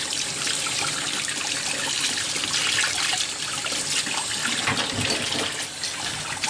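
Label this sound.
water tap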